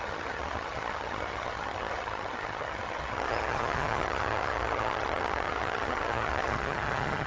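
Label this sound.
river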